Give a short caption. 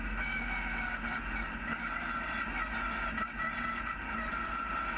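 Race car engine running hard, heard from inside the cockpit. Its pitch dips and climbs back several times as the car goes around the track.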